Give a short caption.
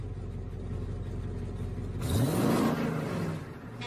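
Car engine revving: a low steady rumble.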